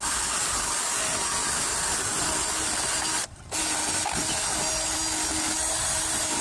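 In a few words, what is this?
rotary tool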